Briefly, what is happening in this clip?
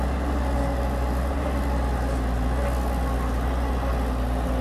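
Heavy diesel engine of earthmoving machinery running steadily with a deep rumble.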